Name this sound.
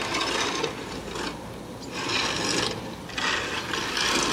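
snow scraping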